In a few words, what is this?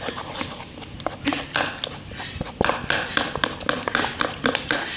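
spoon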